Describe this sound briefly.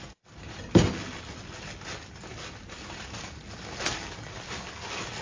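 Kitchen handling sounds: a metal grill tray and mesh rack knocking and clattering on a gas stove, with a few sharp knocks.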